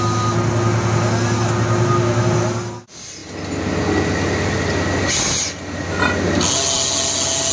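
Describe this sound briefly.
Tracked ROC crawler drill rig running, its engine and hydraulics giving a loud, steady low drone.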